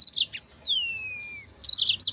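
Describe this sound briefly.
Yellow-fronted canary singing: high phrases of fast trills and quick downward-sliding whistles, repeated with short pauses between them.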